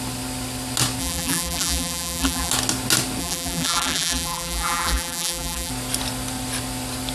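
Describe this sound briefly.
Light clicks and taps of a small bracket and parts of a JVC HR-D870 VCR tape mechanism being handled and fitted back in place.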